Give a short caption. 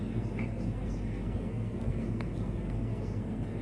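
A steady low rumble of background noise, with a few faint clicks.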